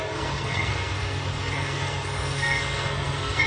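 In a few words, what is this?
train horn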